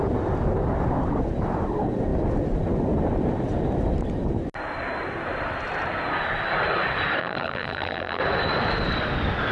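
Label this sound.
jet fighter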